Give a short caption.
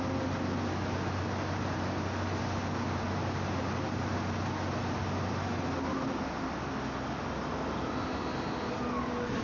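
Passenger-cabin sound of a 2009 MAN Lion's Classic city bus under way.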